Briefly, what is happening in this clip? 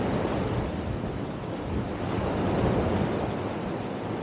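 Small sea waves breaking and washing up a sandy beach.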